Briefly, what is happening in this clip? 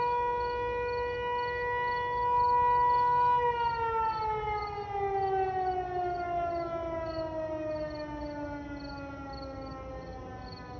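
Electromechanical fire sirens sounding an emergency call alert.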